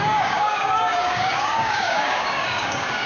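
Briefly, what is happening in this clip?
Basketball game in a gym: the ball bouncing on the hardwood court and a few short high sneaker squeaks, under the chatter and calls of spectators in the stands.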